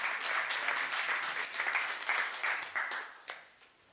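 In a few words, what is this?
applause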